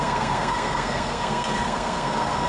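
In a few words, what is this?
mechanical hum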